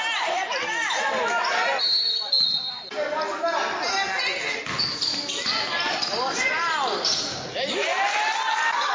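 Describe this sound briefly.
Live game sound in a school gym: a basketball being dribbled on the hardwood court, with voices of players and spectators calling out throughout.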